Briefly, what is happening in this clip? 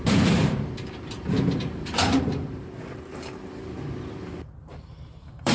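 Five heavy knocks at uneven intervals, each with a short hollow ring.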